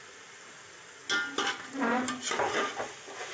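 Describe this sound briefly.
Spatula scraping and knocking against a metal cooking pot in irregular strokes as chopped vegetables are stirred and sautéed in hot oil, over a steady sizzle.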